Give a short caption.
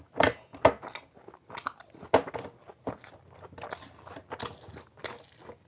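Close-miked eating by hand: chewing with crunching and irregular wet mouth clicks as fried rice with Manchurian gravy is eaten, along with fingers squishing the rice and gravy together on a steel platter.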